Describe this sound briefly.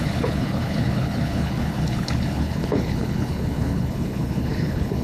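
Steady low drone of a fish-stocking truck running at the water's edge, with a few brief splashes and knocks as netfuls of rainbow trout are tipped from its tank into the pond.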